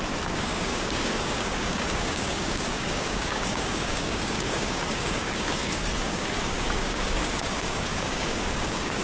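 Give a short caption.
Rain falling steadily, an even wash of noise with scattered individual drops ticking through it.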